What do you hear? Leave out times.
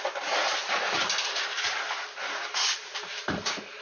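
Rustling and scraping of a large sheet of vinyl floor covering being handled and unrolled, with a few short knocks as the roll is moved.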